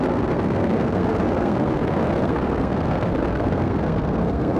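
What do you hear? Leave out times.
Loud, steady rush of air around the cockpit of a Schweizer SGS 2-32 glider and over the microphone on the landing approach, with no engine.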